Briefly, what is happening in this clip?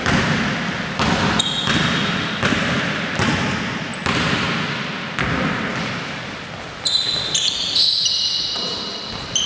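Basketball bouncing on a wooden gym floor, mixed with short high-pitched sneaker squeaks and players' voices, echoing in a large hall.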